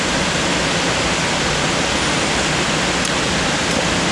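Steady, even rushing noise of the outdoor background, with two faint clicks a little over three and about four seconds in.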